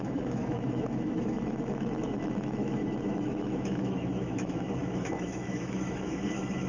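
1969 Plymouth Road Runner's 440 V8 (bored .040 over, Magnum cam) running steadily at low speed, heard from inside the cabin. A few faint clicks come in the second half.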